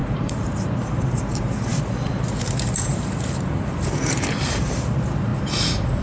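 Small clicks and rustles of plastic model kit parts being handled and turned in the fingers, with one sharp click about three seconds in, over a steady low hum.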